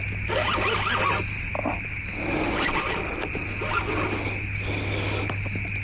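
Round baitcasting fishing reel cranked by its handle in a few short spells, a faint rasping whir from the gears and line as a heavy fish is reeled in.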